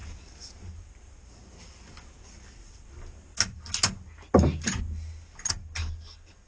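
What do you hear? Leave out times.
Low whispering.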